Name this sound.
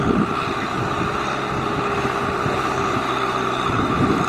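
tractor engine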